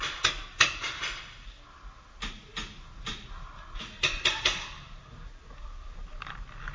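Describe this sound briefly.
Paintball markers firing: about a dozen sharp pops, some single and some in quick runs of three or four, echoing in a hard-walled space.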